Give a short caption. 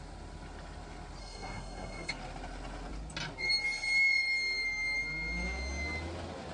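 Heavy earth-moving machinery diesel engines running, their low rumble rising and falling with the work.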